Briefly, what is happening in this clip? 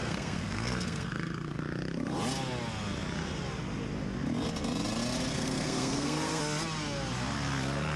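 TM Racing 125 MX two-stroke motocross bike engine under hard riding, its pitch rising and dropping again and again as the throttle is opened and shut and the gears are changed.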